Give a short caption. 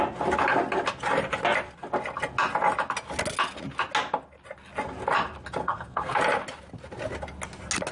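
Carriage bolts clinking and rattling against the metal of a Jeep Cherokee frame rail as they are fished by hand through a hole into it, in quick, irregular clicks and knocks with short pauses.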